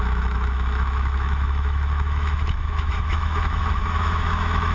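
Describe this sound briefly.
Racing kart engine running at speed around a circuit, its note shifting down and back up a couple of times.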